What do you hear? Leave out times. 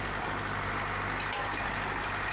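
John Deere 970 tractor's three-cylinder diesel engine running steadily while the backhoe's hydraulics swing the boom and work the bucket.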